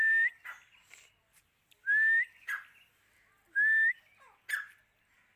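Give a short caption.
Grey francolins calling. Faint high peeping and a few sharp clicks come first.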